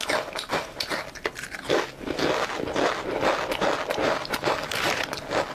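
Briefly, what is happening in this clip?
Thin, crisp potato chips being bitten and chewed close to the microphone: a dense run of irregular crunches and crackles.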